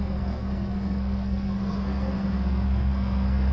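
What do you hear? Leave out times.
A steady low machine hum with a constant droning tone and a low rumble underneath, unchanging throughout.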